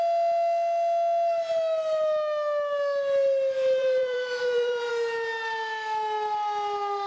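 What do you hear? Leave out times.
Federal Signal Model 5 electromechanical warning siren sounding a steady tone during its test.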